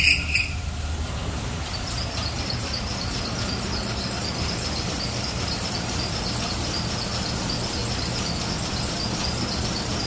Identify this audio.
Sound effects > Other mechanisms, engines, machines
This sound captures the squeaky belt as the exhaust Fan is turned on and the low-pitch motor of the fan as it is turned off and slows down.
PowerFanOnAndOff, SqueakyBeltOnFan, Machinery, ExhaustFan